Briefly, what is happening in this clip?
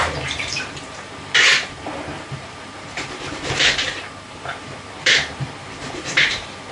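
Kitchen knife chopping tomatoes on a chopping board.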